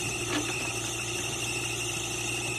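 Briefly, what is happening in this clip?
JCB 3DX backhoe loader's diesel engine running under load as the backhoe digs soil and lifts the bucket, the engine note shifting as the arm works, with a steady high whine over it.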